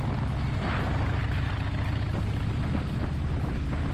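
Harley-Davidson V-twin motorcycle engine running steadily under way, a dense low rumble with a steady rush of wind and road noise over it.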